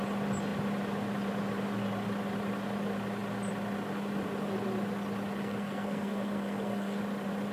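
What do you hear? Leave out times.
Engine of a stationary fire engine idling, a faint, steady hum that holds one pitch throughout.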